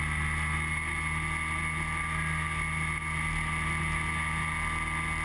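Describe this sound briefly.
Flexwing microlight trike's engine and propeller droning steadily in level cruise, heard from the pilot's seat, its pitch holding even throughout.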